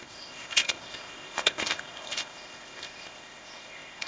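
Small metallic clicks and taps as a motorcycle battery's negative lead is fitted by hand onto its terminal: a quick double click, then a short cluster, then single clicks spaced out.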